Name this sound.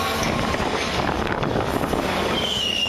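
train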